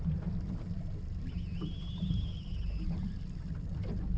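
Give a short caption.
Steady low rumble aboard a small boat at sea, wind buffeting the microphone, with scattered light knocks.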